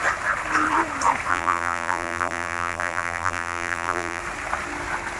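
A chorus of short, rapid animal calls, thickest in the first couple of seconds, over the steady splashing of pond fountains.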